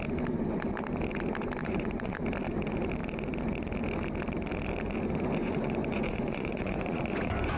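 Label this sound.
airplane engine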